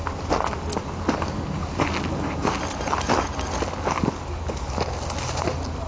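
Footsteps through dry grass and brush, with irregular crackles and snaps of dry stalks, over a steady low rumble.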